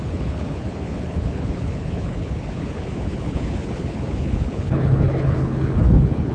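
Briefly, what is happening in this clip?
Ocean surf washing over a rocky reef, with wind rumbling on the microphone.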